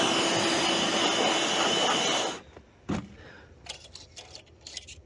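A small handheld electric blower running steadily with a high whine as it blows debris out of a generator's engine compartment. It shuts off abruptly about two and a half seconds in, followed by a few faint clicks and rustles.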